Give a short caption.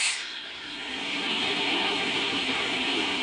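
Table saw and other woodworking machines cutting wood boards.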